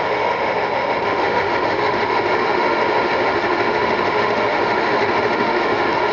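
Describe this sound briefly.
Multitech 800 Plus lathe running steadily, its spinning boring head taking a boring pass to enlarge the cylinder seat of a scooter crankcase.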